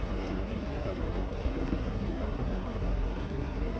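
Steady drone of ship's deck machinery with faint held tones, mixed with rumbling wind noise on the microphone.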